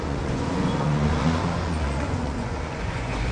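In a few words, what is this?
road traffic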